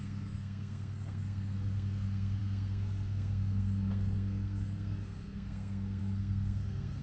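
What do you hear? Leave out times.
A motor running steadily, giving a constant low hum.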